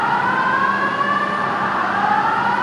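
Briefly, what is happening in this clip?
Fire truck sirens wailing.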